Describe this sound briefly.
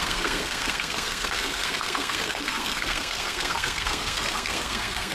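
Small multi-jet park fountain: water jets spraying up and splashing back into the basin, a steady hiss of falling water.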